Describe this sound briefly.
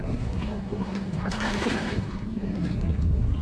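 Mercury outboard motor running steadily at low speed.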